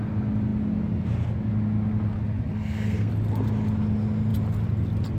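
A steady low mechanical hum, even in level, with a brief hiss about halfway through.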